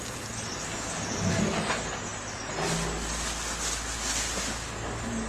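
A motor vehicle runs with a steady low rumble, mixed with the irregular crinkling and rustling of plastic bin bags of mixed household waste being handled.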